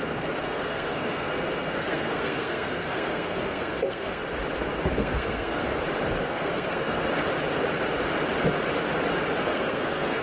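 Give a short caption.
Steady rain falling on the goat shed's roof and the yard, an even hiss.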